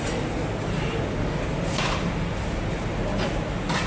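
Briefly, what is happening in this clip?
A metal spatula clinking and scraping against an aluminium baking tray and a china plate as pieces of burma kadayıf are lifted and served. There are a few scattered sharp clinks.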